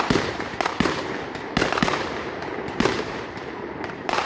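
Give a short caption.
Fireworks display going off.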